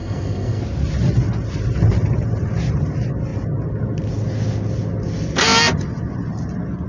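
Car engine and road noise heard from inside the cabin while driving, a steady low rumble. About five and a half seconds in, a short, loud higher-pitched blip cuts through for a moment.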